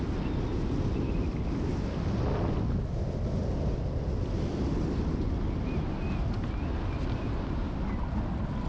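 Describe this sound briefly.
Strong wind buffeting the microphone over rushing water while a windfoil rig sails across choppy water.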